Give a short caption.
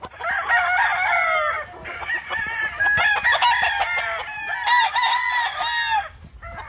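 Many gamefowl roosters crowing over one another, crow after crow overlapping without pause.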